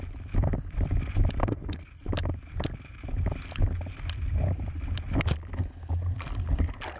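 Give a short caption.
Windsurf board planing over chop: water hissing and slapping against the board, with wind buffeting the microphone.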